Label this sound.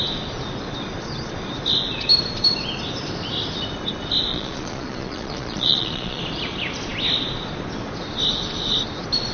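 bird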